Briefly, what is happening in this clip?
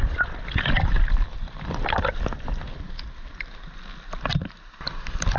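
Shallow surf water sloshing and splashing as hands dig through wet sand for tuatua clams, in irregular bursts; the camera goes under the surface at times, so parts sound gurgling and muffled.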